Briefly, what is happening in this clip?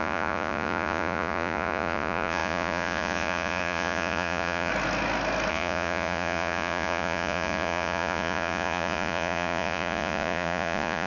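Diesel engine of a small narrow-gauge locomotive running steadily as it pulls a short train of wagons.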